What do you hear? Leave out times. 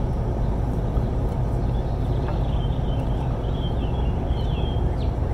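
Backyard ambience: small birds chirping.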